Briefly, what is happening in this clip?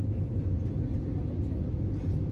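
Steady low rumble of airliner cabin noise, the engines and rushing air heard from inside the cabin at a window seat, with faint voices here and there.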